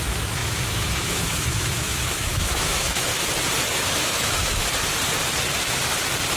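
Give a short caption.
Leaves rustling as a steady, noisy hiss.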